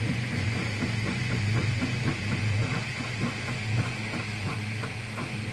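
Prusa i3 3D printer running a print: a steady low hum and a steady higher whine from its motors and fan, with a run of quick, uneven ticks as the print head moves.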